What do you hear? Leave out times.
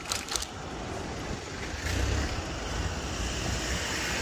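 Road noise heard from a moving e-bike.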